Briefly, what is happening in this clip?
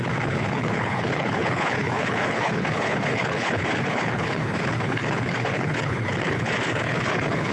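A dense barrage of fireworks going off close by, loud, the rapid blasts running together into one continuous din.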